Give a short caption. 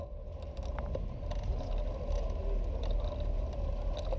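A bicycle rattling and rumbling as it rolls over stone-mosaic cobble pavement, with frequent irregular sharp clicks from the frame and the camera mount, over a steady low city rumble.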